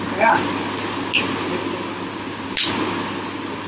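Four sharp clicks, spaced irregularly, the loudest about three seconds in, with a brief spoken 'yeah' near the start.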